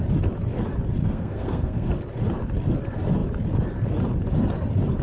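Wind buffeting the microphone of a camera on a moving road bicycle: a low, uneven rumble of rushing air.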